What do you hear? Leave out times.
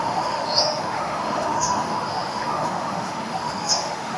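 Outdoor insect drone: a steady high buzzing, like crickets or cicadas.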